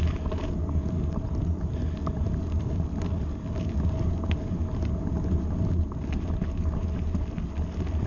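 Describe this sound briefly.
Mountain bike tyres rolling over a gravel track: a steady low rumble with a constant faint hum and scattered small ticks from loose stones.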